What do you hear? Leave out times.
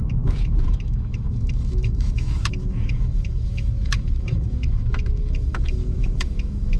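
Car being driven, heard from inside the cabin: a steady low rumble of road and engine noise, with scattered small clicks.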